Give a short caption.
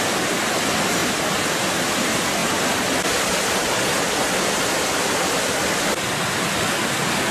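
A small waterfall sheeting down a rock face, a steady loud rush of water.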